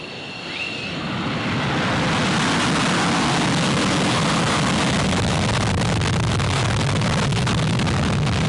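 F-15E Strike Eagle's twin Pratt & Whitney F100 turbofans whining at low power, then spooling up to full afterburner about a second in for the takeoff roll. The high whine gives way to a loud, steady rush of jet noise that holds from about one and a half seconds in.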